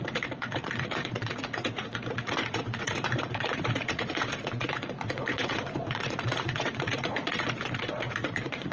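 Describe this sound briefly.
Fast continuous typing on a BTC 5100C keyboard with BTC dome-with-slider switches.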